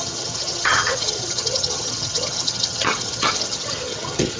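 Chicken, potato and green bean curry sizzling steadily in a pan, with a few sharp knocks of utensils on the pan. Near the end, a glass lid is set down on the pan with a couple of clacks.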